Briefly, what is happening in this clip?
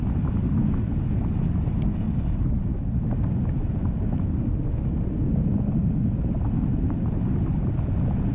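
Steady, loud wind rush buffeting the camera microphone from the airflow of a tandem paraglider in flight.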